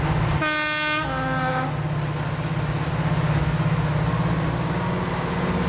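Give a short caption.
British Rail Class 55 Deltic diesel locomotive running under power as it hauls a passenger train past, its twin Napier Deltic two-stroke engines giving a steady loud note.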